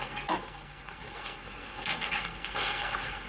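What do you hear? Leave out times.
Light clatter of kitchenware being handled on a table.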